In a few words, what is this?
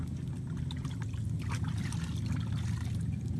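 engine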